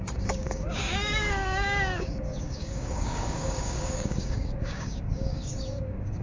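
Domestic cat meowing once, about a second in: a single drawn-out meow, rising then wavering, lasting just over a second.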